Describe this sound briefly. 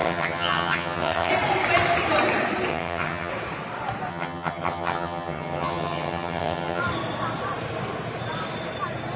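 Pickleball paddles striking the hollow plastic ball in rallies: a run of sharp pops.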